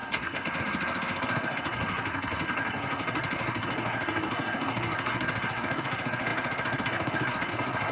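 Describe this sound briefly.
The small engine of a homemade mini dump truck running at a standstill.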